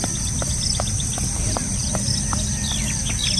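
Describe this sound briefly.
Soft, faint footfalls of someone jogging in place on a concrete path, with birds chirping and trilling in short, quick calls. A steady high hiss and a low wind rumble sit underneath.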